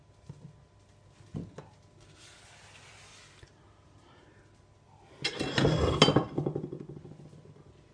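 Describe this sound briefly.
Kitchenware clattering.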